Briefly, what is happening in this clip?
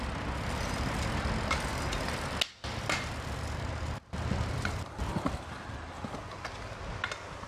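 Stunt scooter wheels rolling on concrete, swelling as the rider comes closer, with a few sharp clacks of the deck and wheels hitting the ground. Under them is a steady outdoor hum of traffic, and the sound cuts out briefly several times.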